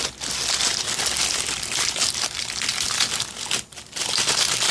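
Thin plastic packaging bag crinkling and rustling as hands unwrap a small part. There is a brief pause just before four seconds in.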